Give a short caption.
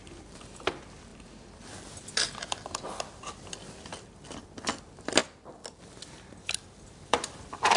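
Kitchen mixer-grinder jar being lifted off its base and handled on the counter. Scattered clicks, knocks and a few short scrapes.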